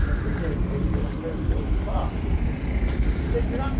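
Outdoor ambience: a steady low rumble with faint background voices talking.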